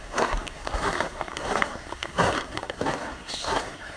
Soundscapes > Nature
Walking over black tarp while softly raining 10/23/2021
sound of walking over a large tarp while raining
bare-feet, farm, farmlife, field-recording, sof-rain, steps, walk, walking, walking-sound